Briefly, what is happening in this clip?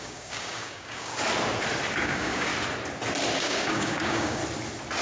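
Paint rollers on extension poles being rolled over a wall.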